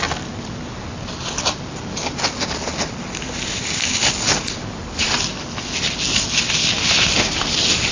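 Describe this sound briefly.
Eggshells packed with dry, unsoaked floral foam being crushed and crumbled between the fingers: irregular crackling and crunching of breaking shell mixed with the crumbling of the foam.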